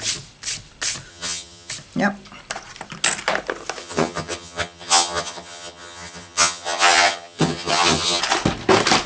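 Eraser rubbing pencil marks off card stock in short scrubbing strokes, about two or three a second, followed by louder rustling and handling of card and paper near the end.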